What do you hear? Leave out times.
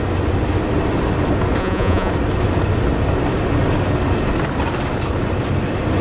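Cabin sound of a 1998 Mitsubishi Fuso Aero Midi MK (KC-MK219JVF) route bus on the move: its diesel engine and road noise make a steady rumble.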